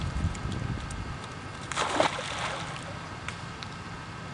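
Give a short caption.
Monkeys splashing and sloshing as they wrestle and swim in shallow pond water, in several short bursts.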